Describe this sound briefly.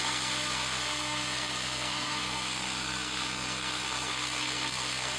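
Radio-controlled model helicopter hovering and manoeuvring low: a steady high whirring whine of its motor and rotors.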